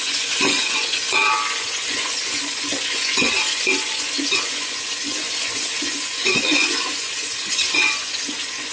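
Sliced onions and green chillies sizzling in hot oil in an aluminium pot, being fried toward brown. A metal spatula stirs them, scraping and knocking against the pot every second or two, with the sharpest knock near the end.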